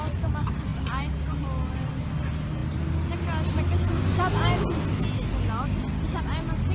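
Roadside street sound: a steady low rumble of traffic with people talking close by, the traffic swelling briefly about four seconds in as a vehicle goes past.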